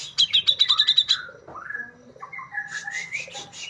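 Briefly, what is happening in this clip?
Grey-cheeked bulbul (cucak jenggot) singing.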